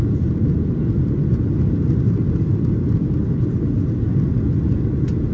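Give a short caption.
Steady, loud low rumble inside the cabin of a Boeing 737-800: CFM56 jet engine and airframe noise as heard from a passenger window seat, holding even with no rise or fall.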